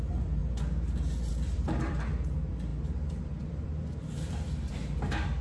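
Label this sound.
object handling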